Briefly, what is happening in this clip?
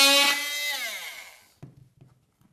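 Makita oscillating multi-tool running with a steady high buzz as it cuts a slot into a skirting board.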